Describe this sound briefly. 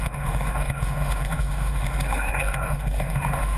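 Steady rumble of wind on the microphone and rattle from riding a mountain bike over a rough dirt trail.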